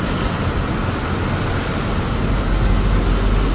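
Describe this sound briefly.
Steady engine drone and road noise of a moving vehicle, heard from inside its cab.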